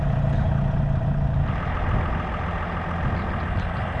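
Flatbed tow truck's engine running as it loads a van onto its tilted bed, with a steady whine joining in about two seconds in.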